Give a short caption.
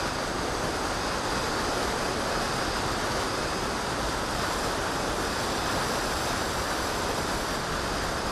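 Steady rush of airflow over the onboard camera's microphone as the FX-61 Phantom flying wing glides with its electric motor off; no motor tone is heard.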